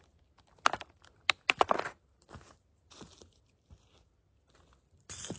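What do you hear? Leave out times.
Toy Grave Digger monster truck crunching and cracking as it is crushed.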